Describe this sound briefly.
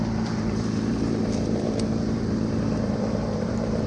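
Chainsaw engine running.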